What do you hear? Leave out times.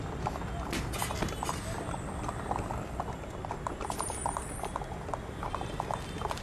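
Foley clip-clop of a horse's hooves on a street, an irregular stream of short knocks over a steady background rumble.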